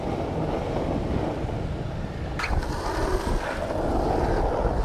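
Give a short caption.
Skateboard wheels rolling over rough asphalt on a pump track.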